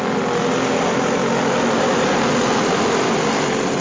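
Several racing go-kart engines running as the karts go by on the track, swelling slightly about two seconds in.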